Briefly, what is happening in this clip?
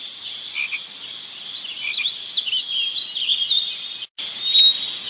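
A chorus of small wild animals calling, a steady layer of high chirps and short rising and falling trills.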